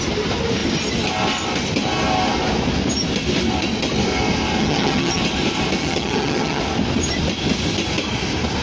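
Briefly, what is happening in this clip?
Freight cars of a train rolling past close by on a curve: a steady, loud rumble of steel wheels on rail with clickety-clack over the rail joints.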